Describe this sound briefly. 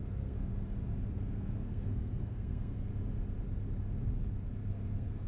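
Steady road and engine noise inside a Suzuki Hustler's cabin as it drives along.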